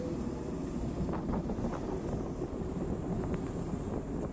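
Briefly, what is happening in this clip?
A two-wheeler on the move.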